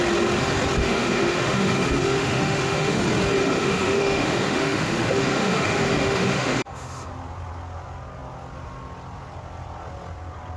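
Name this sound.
cleaning machine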